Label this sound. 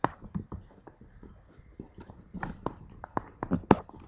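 dog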